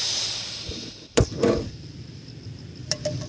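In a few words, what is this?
camping stove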